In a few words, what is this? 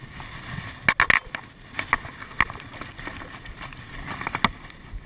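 grass rustling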